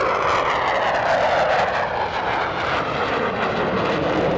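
Fighter jet flying past, a loud jet-engine roar whose pitch falls over the first couple of seconds as it goes by.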